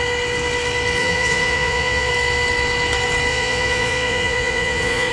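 Water from a plastic watering can's rose showering onto the leaves of chile and tomato plants, over a steady high-pitched hum that holds one pitch throughout.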